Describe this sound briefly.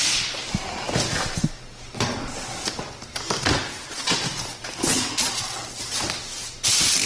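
A cardboard shipping box being cut and opened by hand: repeated knocks and scrapes of cardboard and flaps.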